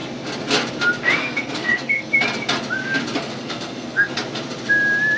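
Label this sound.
whistling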